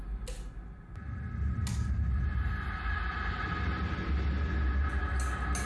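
A few sharp clicks of a wall light switch and a ceiling fan's pull chain being worked, over a steady low rumble in a small room.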